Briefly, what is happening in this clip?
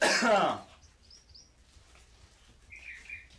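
Small birds chirp now and then in the background.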